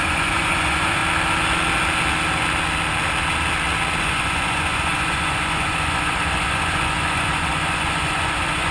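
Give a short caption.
Open microlight aircraft's engine and propeller running steadily in cruise: an even drone with wind rush over the microphone.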